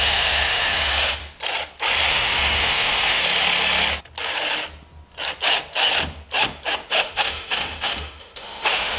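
Power drill-driver running in two steady runs of about two seconds each, then a string of short stop-start bursts, working screws into a hardwood stool frame.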